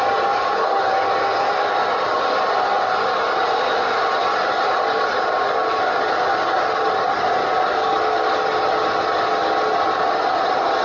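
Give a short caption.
Bulldozer's diesel engine running in a steady drone, with several held tones and no rises or falls in pitch.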